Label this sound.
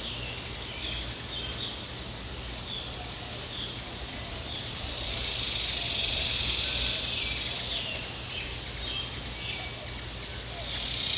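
outdoor ambience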